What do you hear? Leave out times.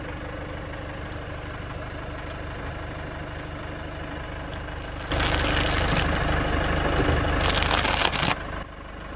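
Car engine idling steadily.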